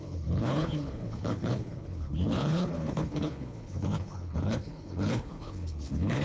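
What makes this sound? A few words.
car engine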